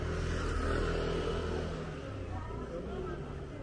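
A motor vehicle's engine passing close by on a narrow street, loudest in the first two seconds and then fading, over faint street chatter.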